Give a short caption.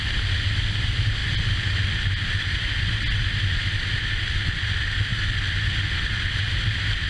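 Motorcycle riding at steady highway speed: constant wind rush over the microphone with the low drone of the engine underneath, unchanging throughout.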